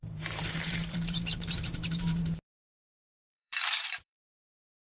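Dry, scratchy rustling for about two seconds as the glove and bugs are handled, then a brief, higher rustle about a second later.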